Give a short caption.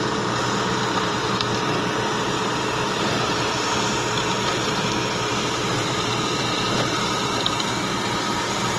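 Diesel engine of a Fiori DB 460 self-loading concrete mixer running steadily while it works.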